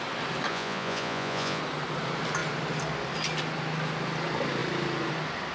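Meat cleaver chopping roasted pork on a wooden chopping block: a few sharp, separate chops about a second apart, over steady street traffic noise, with an engine hum for a couple of seconds after the middle.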